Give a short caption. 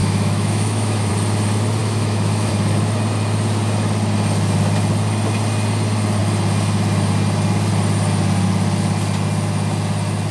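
Large wheeled soil recycler's diesel engine running as a steady low drone while the machine drives over rough ground.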